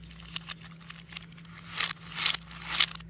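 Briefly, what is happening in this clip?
Hands sweeping and stirring through a tray of small foam beads.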